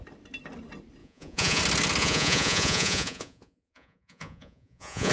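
Impact wrench running nuts onto leaf-spring U-bolts in two rapid rattling bursts: one about one and a half seconds in, lasting under two seconds, and another starting near the end. Light clicks of nuts and metal being handled come before the first burst.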